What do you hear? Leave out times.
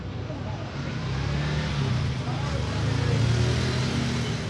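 A motor vehicle engine running.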